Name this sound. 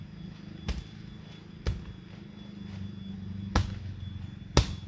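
digging tool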